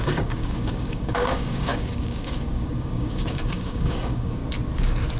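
Foil trading-card packs being handled and set down on a table: light scattered taps and clicks, with one sharp click about a second in, over a low steady hum.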